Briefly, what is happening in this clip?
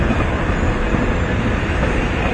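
MARC commuter train of bilevel passenger coaches passing, a steady rumble of wheels on the rails, with wind noise on the microphone.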